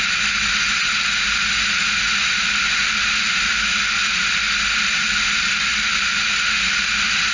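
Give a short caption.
Diamond DA40 NG light aircraft's turbo-diesel engine and propeller droning steadily in cruise flight.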